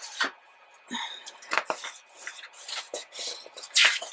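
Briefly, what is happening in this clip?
Hands handling a large, heavy cardboard-bound photobook.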